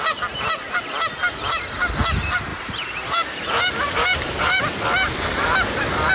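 A flock of geese calling in flight: many short honks from many birds, overlapping and coming several a second.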